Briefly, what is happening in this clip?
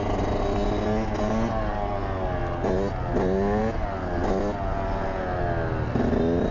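Yamaha YZ125 two-stroke dirt bike engine running hard during a wheelie, its pitch rising and falling again and again as the throttle is worked, with a steady low rumble of wind on the helmet microphone underneath.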